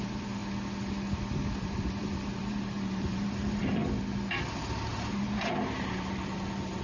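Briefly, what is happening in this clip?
Case 580G backhoe loader's diesel engine running steadily while the backhoe arm is worked down and back up, with a few sharp clunks from the arm.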